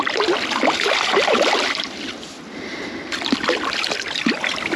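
Hooked trout thrashing at the water's surface as it is played in, a flurry of irregular splashes that eases off for about a second midway and then picks up again.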